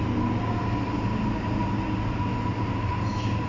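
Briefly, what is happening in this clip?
MTR Island Line M-Train running through a tunnel, heard from inside the car.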